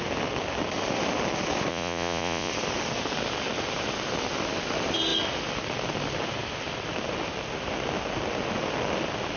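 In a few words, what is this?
rain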